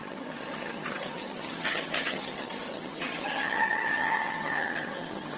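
A rooster crows once, one long held call about three seconds in. Before it a small bird gives a quick run of short rising chirps.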